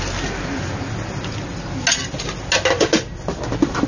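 Plastic food containers and a spoon handled on a steel counter while halo-halo toppings are added: a light scrape at first, then a run of sharp clicks and knocks in the second half.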